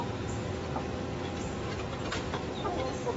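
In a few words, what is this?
chicken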